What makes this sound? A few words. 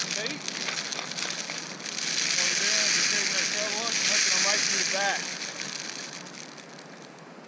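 wind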